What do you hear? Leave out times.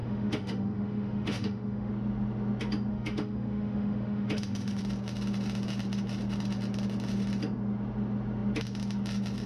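MIG welder tack-welding a sheet-metal cab corner panel.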